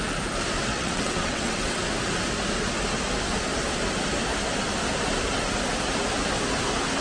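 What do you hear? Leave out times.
Rushing water of a small waterfall, steady and even, pouring between large boulders into rock pools.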